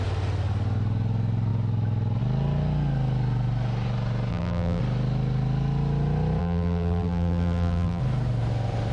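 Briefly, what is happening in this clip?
All-terrain vehicle engine running under way, its pitch rising and falling again and again as the throttle is opened and eased off.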